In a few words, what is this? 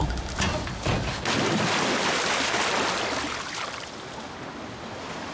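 sea waves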